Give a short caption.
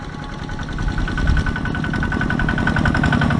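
Kubota walking tractors' single-cylinder diesel engines running steadily as they pull loaded trailers.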